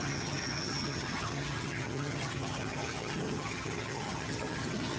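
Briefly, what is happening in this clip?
Tap water pouring in a steady stream into a large metal dough-mixer bowl, over a steady low hum.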